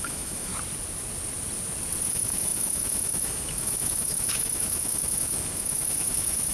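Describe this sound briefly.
A singing insect stridulating.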